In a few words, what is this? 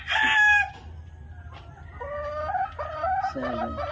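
chicken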